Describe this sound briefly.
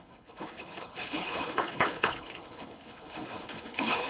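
Steel armour wires of a steel-wire-armoured cable clinking and scraping as they are worked back and forth to break them off.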